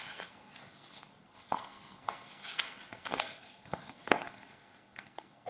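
Pages of a paperback picture book being turned and handled: faint paper rustling with a few sharp ticks and taps.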